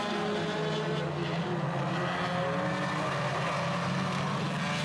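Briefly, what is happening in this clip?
A pack of compact tuner-class race cars running flat out, several engines revving up and down together so that the pitch keeps rising and falling as cars pass.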